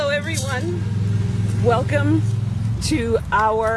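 A person speaking in short phrases over a steady low hum, which drops away about three seconds in.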